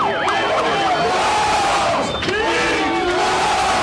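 A large crowd of rioters yelling and shouting at once, many voices overlapping, loud and continuous.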